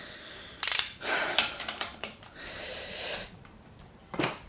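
Ratchet wrench clicking as it works the camshaft bearing-cap bolts on a Ford Zetec cylinder head: a few sharp clicks, then a stretch of rapid ratcheting.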